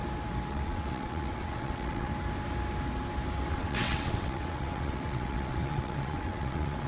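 Class 399 Stadler Citylink tram-train standing with a steady hum and low rumble, with a short hiss about three and a half seconds in.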